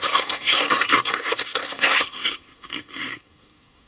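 Paperboard box rustling and scraping as a spin-on oil filter is worked out of it, with one louder scrape about two seconds in, then nearly quiet.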